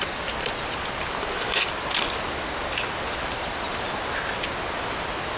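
A few light, separate clicks and taps from small camping gear being handled by hand, over a faint steady hiss.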